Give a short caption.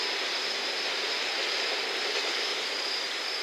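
Rumble of a 20-car container freight train fading steadily as it moves away, with a steady high-pitched insect trill throughout.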